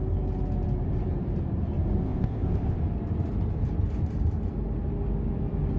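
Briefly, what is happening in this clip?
Scania articulated bus under way, heard from inside the cabin: a steady low engine rumble with a hum of several steady tones from the engine and drivetrain.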